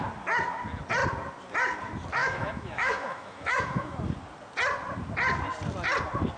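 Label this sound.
dog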